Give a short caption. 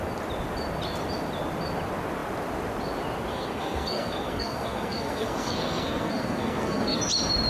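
Small birds singing: short high notes in repeated two- and three-note phrases, with a few sharp taps.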